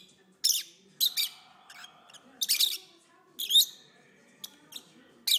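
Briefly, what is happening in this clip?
Peach-faced lovebirds chirping: a run of short, sharp, high-pitched chirps and squeaks in quick clusters with brief pauses between them.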